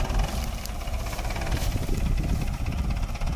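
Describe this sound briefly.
Hindustan tractor's diesel engine running steadily at low revs, a continuous low rumble.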